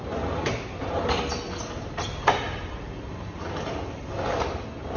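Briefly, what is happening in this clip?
Ab coaster machine's knee carriage, loaded with a weight plate, sliding back and forth along its curved steel rails in repeated reps.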